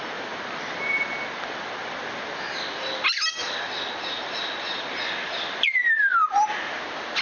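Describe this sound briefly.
Congo African grey parrot whistling.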